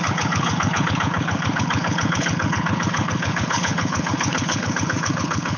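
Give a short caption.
A two-wheel hand tractor's single-cylinder diesel engine runs steadily under load as it pulls cage wheels and a puddler through paddy mud. It grows gradually fainter as the tractor moves away.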